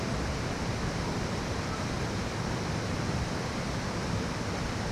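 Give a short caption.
Steady rush of water from a waterfall, loud and unchanging.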